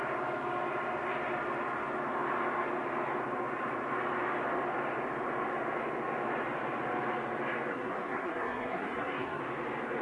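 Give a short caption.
Several Southern Pacific diesel locomotives working hard under load up a steep mountain grade: a loud, steady engine drone with pitched whining tones.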